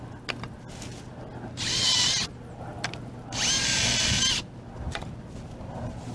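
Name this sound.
power saw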